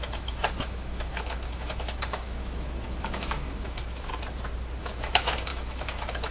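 Typing on a computer keyboard: quick, irregular keystrokes as commands are entered, with short pauses between bursts.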